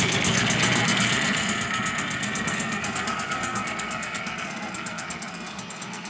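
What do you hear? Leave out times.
A few faint clicks over near quiet.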